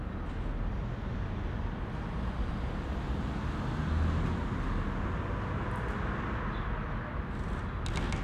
old casino, Glavni Trg, Maribor - room ambience, traffic waves, squeaking windows
listening to waves of traffic around Glavni Trg, various squeaking windows, inside a former casino, 1st floor. The building is used as a Cafe and project space.
(SD702, Audio Technica BP4025)
31 March 2017, 11:50